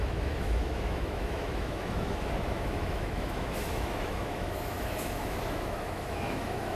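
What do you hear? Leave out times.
R160 subway train stopped in an underground station: a steady low rumble and hum with a constant mid-pitched tone.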